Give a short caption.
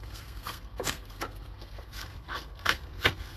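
Black plastic wrapping being pulled and torn off a new pressure washer.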